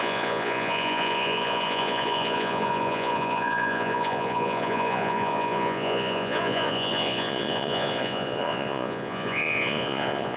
Zagreb, demonstrations against devastation of Varsavska - demanding resignation of mayor
one of the demonstration leaders demanding resignation of the mayor, reactions of citizens
City of Zagreb, Croatia